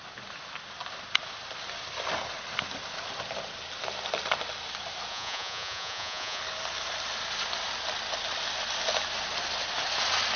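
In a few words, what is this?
car tyres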